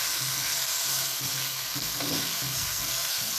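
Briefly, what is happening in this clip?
Food sizzling as it fries in a pan, with a utensil stirring it and knocking against the pan at irregular moments.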